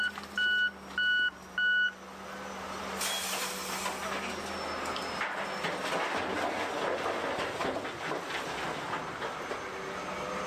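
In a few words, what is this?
excavator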